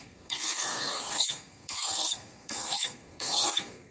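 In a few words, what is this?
sharpening stone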